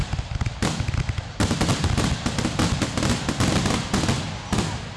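Aerial fireworks going off: a rapid run of sharp bangs and crackling pops. It turns densest from about one and a half seconds in.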